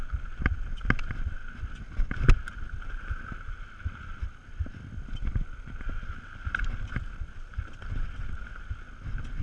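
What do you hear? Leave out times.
Mountain bike riding fast down dirt singletrack: tyres rumbling over dirt and roots, with frequent knocks and rattles from the bike, wind over the camera microphone, and a steady high buzz.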